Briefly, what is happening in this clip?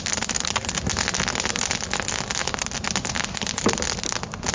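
Wood campfire burning and crackling close up: a steady run of small pops and snaps, with a few louder single snaps.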